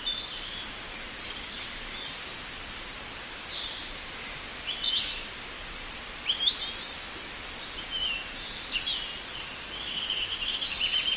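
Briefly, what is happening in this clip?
Several small birds chirping and trilling in overlapping short calls, over a faint steady hiss.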